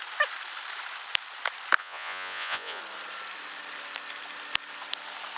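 Steady hiss with a few sharp clicks as air-up hose chucks are pushed onto tire valve stems. A faint low hum comes in about halfway through.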